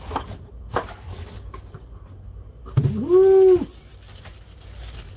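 Cardboard box flaps and plastic packaging being handled as a box is opened, with a few light clicks and rustles. About three seconds in comes a loud "Woo!" whose pitch rises and falls.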